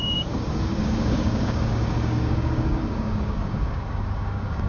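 A car engine running with a low steady rumble, its faint hum fading out about three seconds in. A high steady beep stops just after the start.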